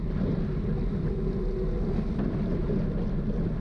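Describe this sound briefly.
Motorcycle engine running at a steady cruise, with wind rumbling over the microphone.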